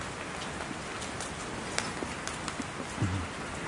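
Wood fire crackling: a steady hiss with scattered sharp pops.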